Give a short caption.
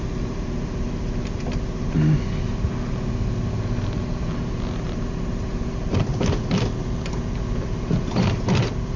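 Industrial sewing machine stitching the thick, padded seam of a car sun visor in slow stop-start runs, its motor humming steadily between runs.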